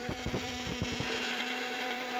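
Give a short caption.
Small electric gear motor of a homemade PET-bottle filament puller running steadily with a constant hum, the bottle strip hissing as it is pulled through.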